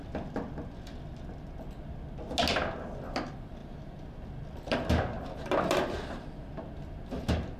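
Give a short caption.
Table football game in play: irregular sharp knocks and clacks as the ball is struck by the figures and the rods are slammed.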